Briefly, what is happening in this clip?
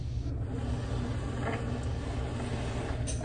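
Cricut cutting machine's motor whirring steadily as its rollers draw the cutting mat in to measure it, with a couple of faint clicks.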